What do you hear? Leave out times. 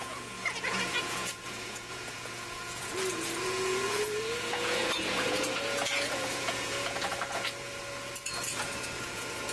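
Metal clinking and scraping of hand tools on engine parts, many small clicks, while the engine on the hoist is worked free of seized transmission dowel pins.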